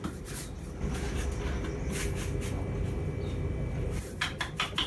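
An egg tapped sharply three times against the rim of a small frying pan to crack it, over a steady low hum.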